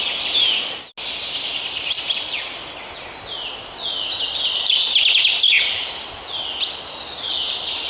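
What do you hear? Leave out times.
Songbirds chirping and twittering in quick high-pitched calls, with rising and falling sweeps.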